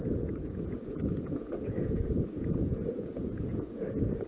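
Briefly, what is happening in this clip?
Mountain bike rolling fast down a dirt forest trail: a steady, surging rumble of wind buffeting the camera microphone mixed with tyre noise on the trail, with a few faint clicks and rattles from the bike.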